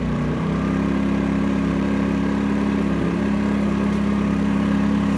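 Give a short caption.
Westinghouse iGen2800 inverter generator being pull-started for its first run, on choke.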